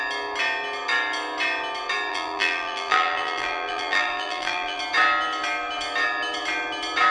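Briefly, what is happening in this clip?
Church bells ringing.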